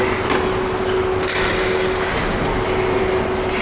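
Room tone with a steady hum that stops a little over halfway, a few short clicks near the start and a brief rustle about one and a half seconds in.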